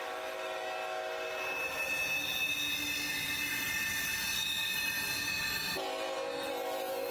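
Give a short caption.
Horn of CSX freight train M442's locomotive, sounded in several long blasts as the train approaches, growing louder.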